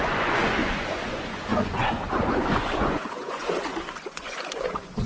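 Water washing at the shore, with wind on the microphone, beside a beached aluminium boat. It gives way to light knocks and rustles as dry bags are handled aboard, with a few sharper knocks near the end.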